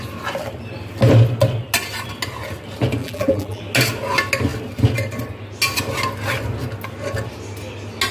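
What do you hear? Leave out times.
Metal spoon stirring meat in masala in a metal cooking pot, with irregular clinks and scrapes against the pot's sides and bottom.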